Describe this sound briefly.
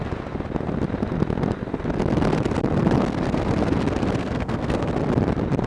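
Snowmobile engine running steadily while riding along a trail, with wind buffeting the microphone.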